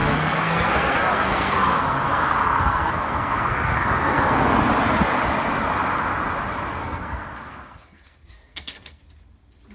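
A car driving away down the street, its engine and tyre noise steady for several seconds and then fading out about seven and a half seconds in. Near the end come a few faint computer keyboard clicks.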